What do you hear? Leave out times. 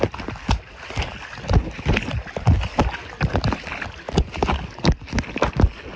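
Water splashing and sloshing close by in a river current, with many irregular knocks and splashes.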